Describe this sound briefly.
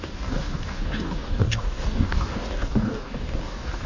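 Kayak paddles dipping and pulling through the water, with irregular splashes and drips, over a low rumble of wind on the microphone.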